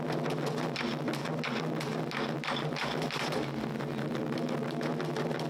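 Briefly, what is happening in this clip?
Taiko ensemble beating nagado-daiko barrel drums with wooden bachi sticks, a dense, continuous run of rapid strokes.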